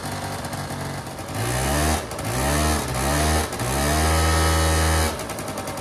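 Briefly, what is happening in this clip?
1986 Honda Gyro's small two-stroke scooter engine.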